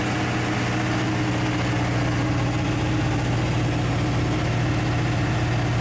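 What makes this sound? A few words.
diesel generator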